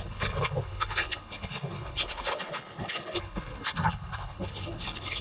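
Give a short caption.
Masking tape crinkling and peeling off small metal vice parts as they are handled, with scattered sharp clicks of the metal pieces.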